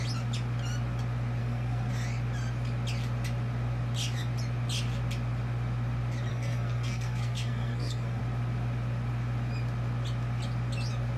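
Pet budgie chattering: a quick string of short, high chirps and clicks scattered irregularly, over a steady low hum.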